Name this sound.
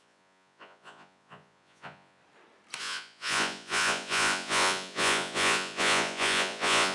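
drill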